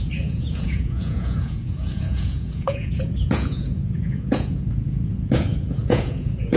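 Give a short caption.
A run of about nineteen sharp clicks.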